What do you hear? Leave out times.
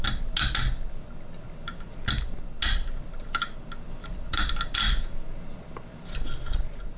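Metal clicks and clinks as a knife is unclamped and repositioned in the clamp jaws of a KME knife sharpener.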